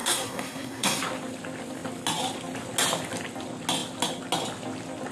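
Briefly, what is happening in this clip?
A metal ladle stirring chicken pieces in a large steel wok, with about nine irregular clinks and scrapes against the pan over the frying of the chicken in its sauce.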